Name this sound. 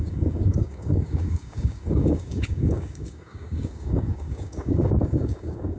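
footsteps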